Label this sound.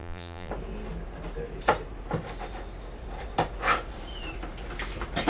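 handling noise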